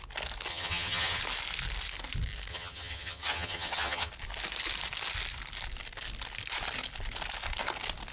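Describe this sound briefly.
Trading-card pack wrappers being torn open and crinkled, with cards shuffled and stacked by hand: a long run of irregular crisp rustles and crackles.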